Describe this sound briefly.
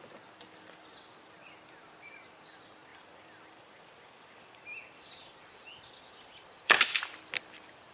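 Air rifle firing a pellet.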